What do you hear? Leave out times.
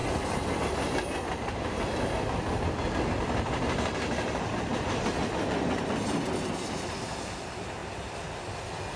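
Norfolk Southern manifest freight train rolling past: a steady rumble and clatter of freight-car wheels over the rails, with faint wheel squeal now and then. The last cars are the yellow Herzog rail-train cars.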